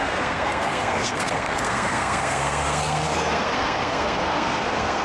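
Steady road and traffic noise from a car driving through city streets. An engine note rises briefly about one and a half to two and a half seconds in.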